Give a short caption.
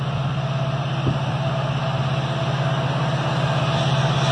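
Diesel locomotive engine approaching, a low steady drone that grows gradually louder.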